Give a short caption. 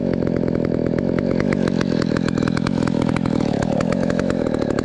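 Husqvarna 395XP two-stroke chainsaw with a 32-inch bar cutting through a grand fir trunk under load.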